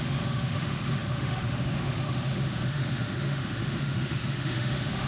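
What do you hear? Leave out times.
Pellet grill running with a steady low hum from its fan and fire, unbroken and even in level.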